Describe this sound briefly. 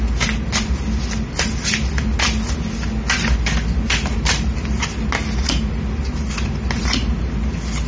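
Tarot cards being shuffled by hand.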